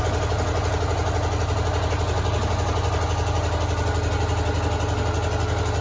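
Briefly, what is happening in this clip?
Water pump's motor running steadily with a constant low hum, circulating water for borewell drilling.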